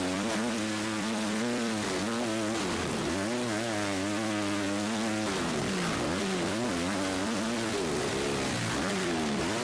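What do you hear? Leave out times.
Motocross bike engine heard from an on-bike camera, its pitch climbing and dropping over and over as the rider opens and closes the throttle around the track. A steady rushing noise runs under it.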